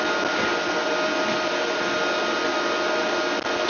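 A steady mechanical whir with a constant hum, and a single sharp click near the end.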